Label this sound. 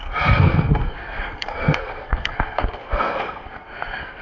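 breathing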